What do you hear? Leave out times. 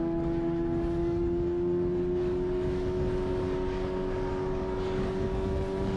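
Motorcycle engine running steadily at highway cruising speed, under wind and road noise.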